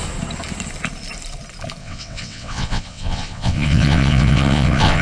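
Underwater rumble of water and bubbles, swelling loudest about three and a half seconds in, with a few faint clicks.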